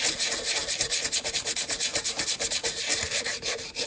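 Toothbrush bristles scrubbing a wet, cleaner-soaked amplifier eyelet board in quick back-and-forth strokes: a rapid, even, hissing scrub.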